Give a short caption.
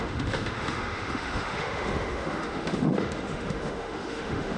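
Dirt bike engine running at low trail speed, the throttle rising and falling, with frequent knocks and rattles from the bike bouncing over rough ground.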